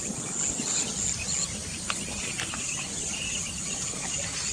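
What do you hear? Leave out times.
Wetland ambience of insects trilling in a high, pulsing rhythm over a low rumbling background noise, with a few faint high chirps.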